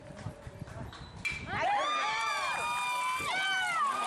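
A bat cracks against a baseball about one and a half seconds in. Then spectators and players shout and cheer, several voices overlapping.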